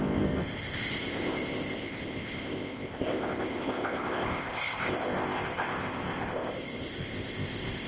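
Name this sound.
wind noise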